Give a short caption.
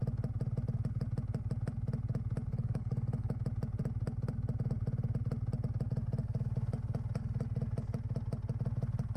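Yamaha RX135 two-stroke single-cylinder engine running through a catalytic silencer whose internals have been altered for more sound.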